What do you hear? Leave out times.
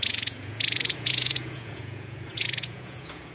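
Javan tesia singing.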